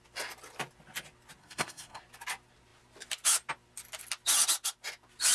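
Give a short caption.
Workbench handling noises: scattered knocks, taps and rubbing as clay and wooden blocks are moved about.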